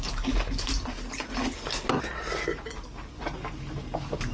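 Mukbang eating sounds: chewing and slurping noodles, with chopsticks clicking against a ceramic bowl. One sharp click about two seconds in is the loudest.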